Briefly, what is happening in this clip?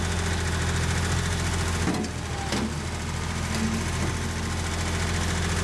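Yanmar YM1510D tractor's diesel engine running steadily.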